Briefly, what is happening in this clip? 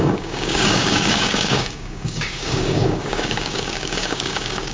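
Chunks of dyed, pasted chalk being bitten and chewed close to the microphone: irregular dry crunches and snaps.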